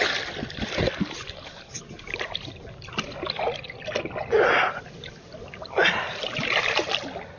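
Water splashing and sloshing against a boat's hull as a large tarpon is held and thrashes at the side of the boat, with irregular knocks.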